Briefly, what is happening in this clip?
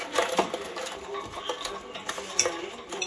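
Budgerigars chattering: a run of quick clicks with short squeaky notes in between.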